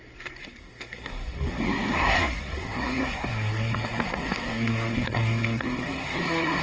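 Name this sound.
jet ski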